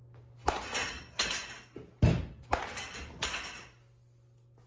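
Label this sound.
baseball bat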